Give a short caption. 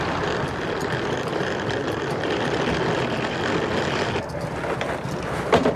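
Car engine running as a car moves off, with steady traffic noise.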